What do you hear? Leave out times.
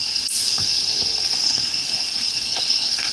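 Steady high-pitched insect drone of the forest, with faint short chirps repeating over it. Scattered knocks and rustles of someone handling things break in now and then.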